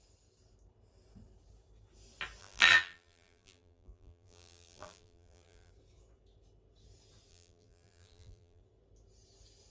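A ceramic plate set down on the counter with a loud clatter about two seconds in, then a wooden spoon scraping and knocking against a stainless steel pot as stew is served out, in a few short faint scrapes.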